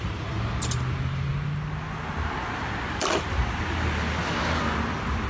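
Handling noise from a plastic power steering fluid bottle and funnel being readied. There is one sharp clack about halfway through, over faint rustling and a low hum.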